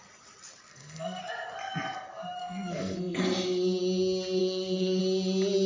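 A woman's voice chanting, starting softly about a second in and swelling into one long, steady held note that steps up slightly in pitch near the end.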